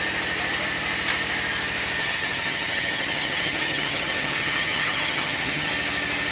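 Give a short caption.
Large vertical band sawmill running steadily, with a constant machine hum under the hiss of the blade cutting through a log. The high hiss changes a few times as the cut goes on.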